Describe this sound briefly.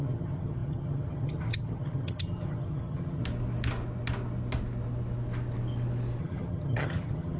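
Light clicks and taps of a trim strip being handled and pressed into place against an air handler's sheet-metal cabinet.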